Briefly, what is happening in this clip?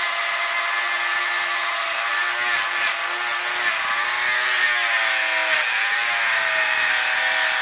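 Dremel rotary tool spinning a brass wire brush against the combustion chambers of a Honda F23A1 cylinder head, scrubbing off carbon deposits. A steady high motor whine whose pitch sags and recovers each time the brush is pressed into the metal.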